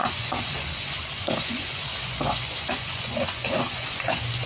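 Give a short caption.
Diced onion, garlic and potato cubes sizzling in hot oil in a frying pan. A steady hiss, with irregular clicks and knocks of the utensil against the pan as the freshly added onion is stirred in.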